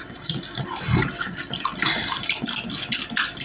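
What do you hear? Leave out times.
Water poured from a plastic bottle into an enamel pot of cut raw potatoes.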